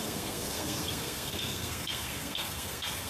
Sounds near seaside, Kabli, Estonia
grasshoppers, passing cars, german couple